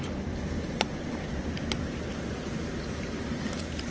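Cats crunching dry kibble from a metal bowl: a few sharp, crisp crunches spaced about a second apart, over a steady low hum.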